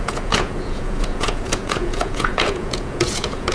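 A deck of tarot cards being shuffled by hand: a run of irregular short card clicks and flicks.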